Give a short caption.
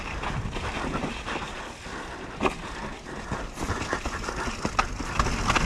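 Mountain bike riding down a muddy, snowy trail: tyres running over the ground, with many short clicks and rattles from the bike throughout.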